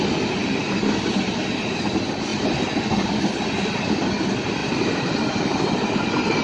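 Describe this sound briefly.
Freight train of tank cars rolling past close by: the steady noise of steel wheels running on the rails.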